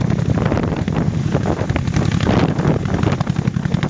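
Boeing CH-47 Chinook tandem-rotor helicopter hovering low, its rotors beating rapidly and steadily, with rotor downwash buffeting the microphone.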